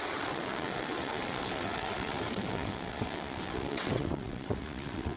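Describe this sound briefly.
Fighter jets flying low overhead with a steady roar.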